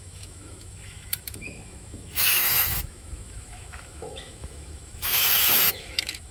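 Aerosol can of white lithium grease sprayed in two short hissing bursts, each a little under a second, onto a shock absorber's rubber bushings.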